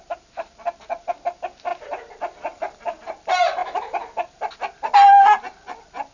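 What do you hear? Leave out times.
Domestic chickens clucking in quick runs of short notes.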